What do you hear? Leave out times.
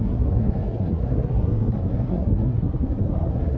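Wind buffeting the microphone over the steady road noise of a moving car.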